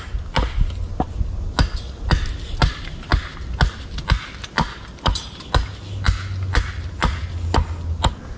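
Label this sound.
wood chopping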